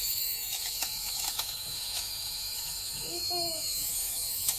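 Xiaomi Mijia fuzz trimmer's small motor running with a steady high whine as it is moved over fabric, shaving off pilled fibres, with a few short ticks.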